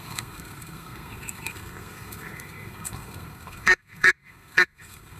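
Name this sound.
duck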